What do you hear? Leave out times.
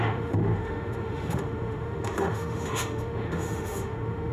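Hands handling a white cardboard watch box on a table: cardboard rubbing and sliding as the sleeve and lid come off.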